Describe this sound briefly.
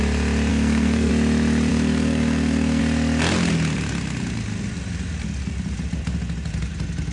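2019 Harley-Davidson Sportster 883's air-cooled V-twin, running through stock mufflers with their tips cut open.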